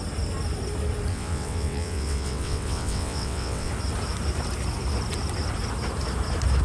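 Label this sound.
cricket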